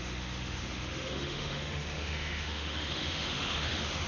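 Taxi's engine and road noise heard from inside the cabin as the car drives, a steady low hum that rises slightly in pitch about a second in.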